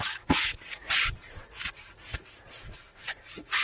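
A damp cloth rubbed along a freshly sanded wooden oar in a quick series of irregular wiping strokes, wiping off the sanding dust before varnishing. A couple of short knocks sound in the first second or so.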